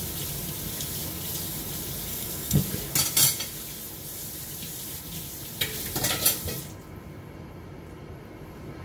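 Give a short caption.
Water running from a kitchen tap, with dishes and utensils clinking and clattering now and then.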